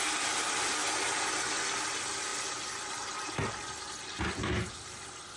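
Hot water from a kettle poured into a pot of frying onions and tomatoes: a loud rush and hiss that starts suddenly and slowly dies away. Three short knocks come near the end.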